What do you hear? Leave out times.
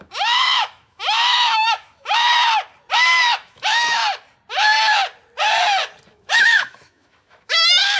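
Nubian buckling screaming in distress during disbudding, as its burned horn bud is popped off with a hot disbudding iron.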